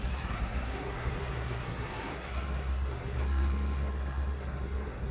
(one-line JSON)
{"title": "Neihu, Taipei - Under the highway viaduct", "date": "2012-07-16 09:23:00", "latitude": "25.07", "longitude": "121.62", "altitude": "16", "timezone": "Asia/Taipei"}